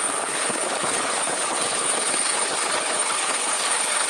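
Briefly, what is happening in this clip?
Steady noise of a helicopter's engine and rotor heard from on board, with a thin high whine held over it.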